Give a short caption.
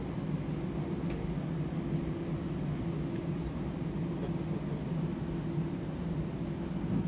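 Steady cabin drone inside an Airbus A320 taxiing, from the engines at taxi power and the cabin air, a low hum holding two level tones.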